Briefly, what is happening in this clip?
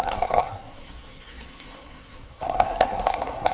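Half a cup of water being poured, in three spells.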